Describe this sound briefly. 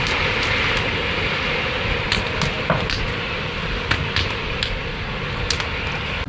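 Cooking over a wood fire: a steady hiss from the fire and the steaming pot, with scattered sharp clicks and knocks as a long metal ladle stirs the large pot.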